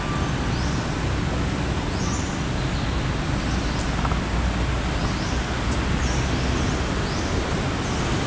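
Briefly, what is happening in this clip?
Steady outdoor background noise with a low rumble, and faint, scattered high-pitched bird chirps.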